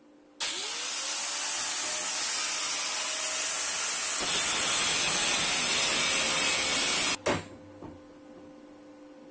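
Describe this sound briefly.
Power tool grinding metal.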